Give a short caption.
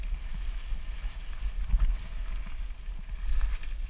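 Wind buffeting the camera microphone as a mountain bike rides a gravel singletrack, with the tyres crunching over the gravel and short clicks and rattles from the bike over bumps.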